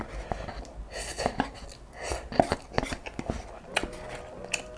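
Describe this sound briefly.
Close-up eating sounds from a paper cup of spicy instant noodles: wooden chopsticks clicking and scraping against the cup, with slurping and chewing.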